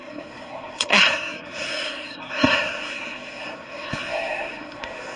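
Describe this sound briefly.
Footsteps on a dry, leaf-strewn woodland path, with a few sharp clicks and knocks scattered through.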